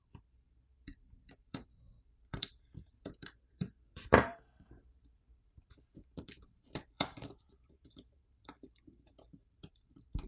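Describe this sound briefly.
Irregular small clicks and taps of a metal pry tool against a Sony Xperia 10 III's main board and frame as the board is pried up and lifted out.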